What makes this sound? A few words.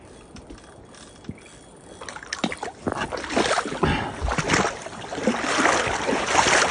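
water splashing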